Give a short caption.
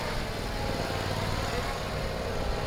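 Yakta YXR zero-turn mower's engine running as the mower is driven around, the engine note changing as it manoeuvres.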